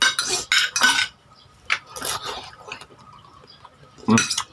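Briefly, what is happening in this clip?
Metal spoon and fork clinking and scraping on a plate as food is cut and scooped, in irregular sharp clicks.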